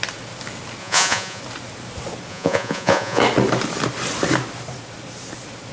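Plastic Blu-ray cases clacking as they are handled and slid into a cardboard box-set slipcase: a sharp click about half a second in, then a run of knocks and scrapes over the next two seconds.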